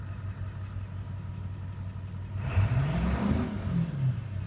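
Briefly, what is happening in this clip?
A Ford 7.3 Powerstroke turbo diesel V8 idling steadily, heard from inside the truck's cab.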